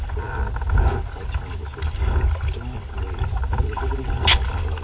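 Wind buffeting the microphone with an uneven low rumble, over choppy lake water splashing against a kayak's hull; one sharp knock about four and a half seconds in.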